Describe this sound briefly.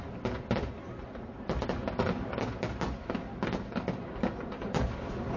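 Aerial firework shells bursting in a display.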